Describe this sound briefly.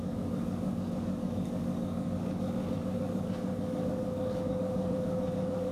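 Small diesel shunting locomotive's engine running steadily with a low, even drone while the locomotive moves slowly, heard from inside its cab.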